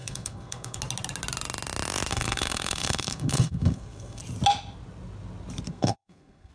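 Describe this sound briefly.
A zipper being pulled open.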